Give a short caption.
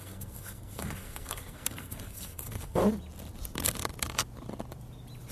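Scraping, rustling and clicking as a pipe vent boot's flashing is twisted and slid under asphalt shingles.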